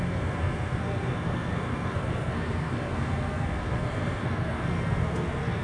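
Steady low roar of a commercial kitchen range, its burners and exhaust running without a break.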